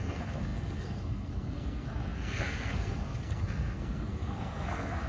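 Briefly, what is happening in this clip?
Steady low wind rumble buffeting the microphone, with a few soft passes of higher hiss from the shoreline air.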